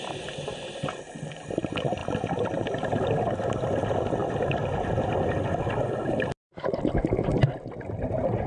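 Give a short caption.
Underwater sound through a GoPro's waterproof housing: a continuous, fluctuating gurgle and rush of water against the camera.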